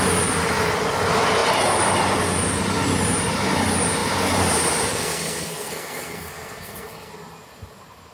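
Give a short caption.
A CrossCountry Voyager diesel multiple unit passing at speed: underfloor engine hum and a steady whine over the rush of wheels on rail.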